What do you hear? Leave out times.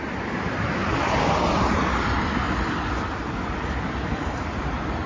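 A car driving past on a city street.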